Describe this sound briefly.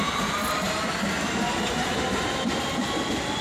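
R160 subway train accelerating out of the station: its motor whine climbs steadily in pitch while the wheels click over the rail joints.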